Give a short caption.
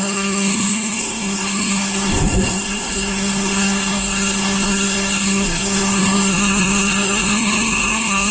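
Desktop CNC milling machine (model 7073) cutting aluminium with a small end mill under coolant: the spindle's steady high whine and the hiss of the cut, over a steady lower machine hum whose pitch dips and glides briefly a few times.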